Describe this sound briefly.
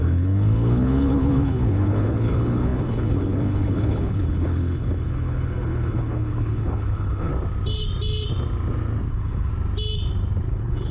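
TVS Raider 125's single-cylinder engine under way, its pitch rising and falling as the bike accelerates and eases off through the gears.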